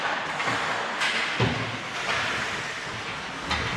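Ice hockey play on the rink: a steady scraping hiss of skate blades on the ice, with a few sharp knocks, two of them with a low thump, about one and a half seconds in and near the end.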